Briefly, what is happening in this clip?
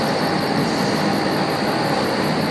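Steady room noise: an even hiss with faint high whining tones.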